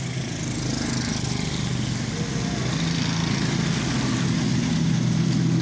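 A small motorcycle engine running steadily close by, its note rising a little about halfway through, over the hiss of tyres on a wet road.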